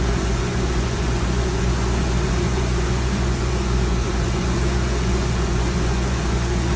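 Steady machine hum with a low drone and an even hiss, unchanging throughout, from a running household appliance.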